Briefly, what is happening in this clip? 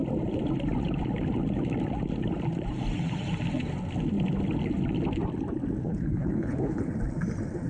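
Underwater sound on a diver's camera: a steady rushing of water.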